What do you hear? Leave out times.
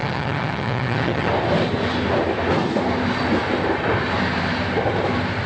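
LHB passenger coach of a superfast express running at about 130 km/h, heard from inside by a door window: a loud, steady rush of wheels on the track mixed with wind.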